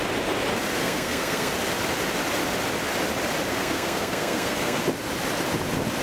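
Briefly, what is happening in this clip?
River water pouring over a low weir and churning into whitewater: a loud, steady rush.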